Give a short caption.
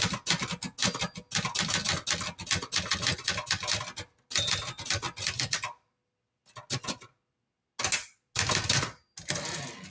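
Brother Charger 11 portable manual typewriter being typed on: fast runs of typebar strikes against the platen, broken by several short pauses.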